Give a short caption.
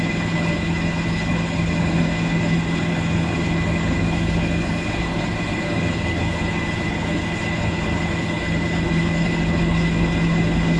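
A steady, unchanging hum with a faint high whine held above it.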